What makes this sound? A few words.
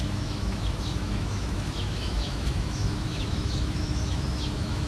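bird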